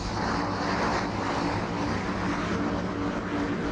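A steady low mechanical hum with a rumbling noise, as from a motor or engine running.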